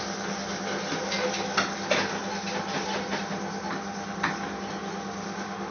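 Kitchen background noise: a steady low hum with hiss, broken by a few short clicks and knocks about one and a half seconds in and again past the middle.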